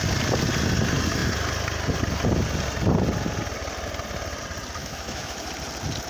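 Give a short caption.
Small motorcycle engine running while the bike rides along, with wind rumbling on the microphone throughout.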